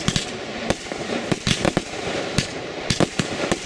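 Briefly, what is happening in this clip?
Fireworks barrage: a rapid, irregular string of bangs and crackles from aerial shells bursting.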